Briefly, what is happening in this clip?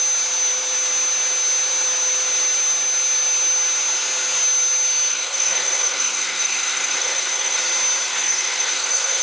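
Handheld rotary die grinder with a pointed burr bit running and grinding into wood: a steady high-pitched motor whine whose pitch dips slightly now and then as the burr bites into the wood.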